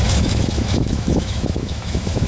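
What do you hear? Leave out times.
A car-pickup's engine running with a steady low rumble as the truck is manoeuvred at low speed.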